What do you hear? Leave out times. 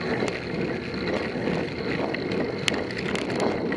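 Bicycle riding along an asphalt road: steady rolling and wind noise on the mounted camera.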